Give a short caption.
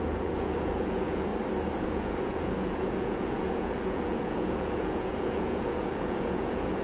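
A steady, unbroken mechanical drone with a low hum, loud and unchanging throughout.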